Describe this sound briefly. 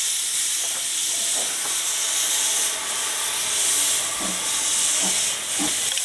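Narrow-gauge steam locomotive letting off steam.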